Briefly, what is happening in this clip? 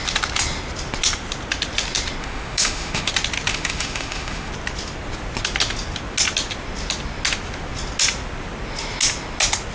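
Typing on a computer keyboard: a string of irregularly spaced keystroke clicks.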